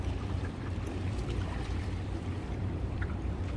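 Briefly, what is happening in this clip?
Seawater washing and splashing against the rocks of a breakwater, stirred up by the wake of a passing boat, over a steady low wind rumble on the microphone.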